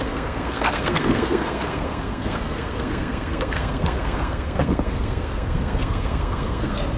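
Wind buffeting the microphone over water noise around a kayak on a river, with scattered small clicks.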